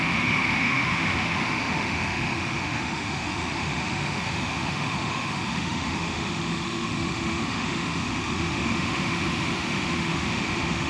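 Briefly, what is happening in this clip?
Yanmar AW6120 rice combine harvester running steadily as it cuts and threshes standing rice: a continuous diesel engine drone mixed with the whirr of its cutting and threshing machinery.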